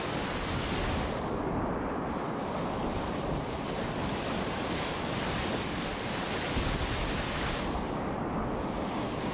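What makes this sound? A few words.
river rapids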